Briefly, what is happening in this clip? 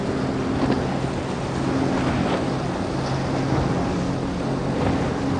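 Outboard-powered walkaround fishing boat running at speed, its engine a steady hum that grows louder as it comes closer. Under the engine there is hiss from the hull's spray and the waves.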